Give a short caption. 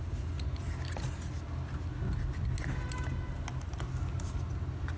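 Scattered small clicks and taps of a precision screwdriver working the screws of a Samsung Galaxy A12's plastic midframe, with light handling of the phone.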